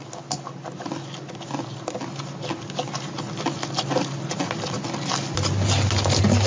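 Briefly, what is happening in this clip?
Hands poking, pressing and kneading slime, a dense run of sticky crackles, pops and clicks.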